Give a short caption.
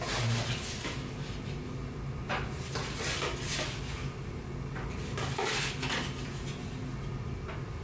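Playing cards being handled and set in place on a house of cards: short rustles and light clicks of card against card, in three brief clusters.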